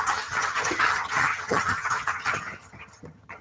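Audience applauding, a dense patter of clapping that thins and dies away near the end.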